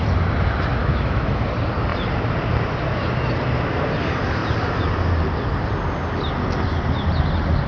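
Steady outdoor ambience: the low rumble of road traffic, with small birds chirping now and then, more often in the second half.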